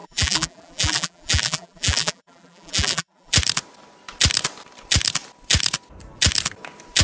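Thin plastic food bags crinkling under a fingertip as adhesive labels are pressed onto them: a quick series of short crackles, roughly two a second.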